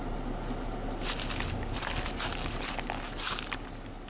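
A run of sharp, irregular crinkling and rustling crackles from about a second in to near the end, over a low steady hum.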